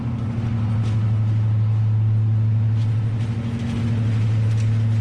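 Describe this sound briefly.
Class 55 Deltic diesel locomotive passing at the head of a passenger train, its twin Napier Deltic two-stroke engines giving a loud, steady drone. Later the coaches roll by with clicks of the wheels on the rail.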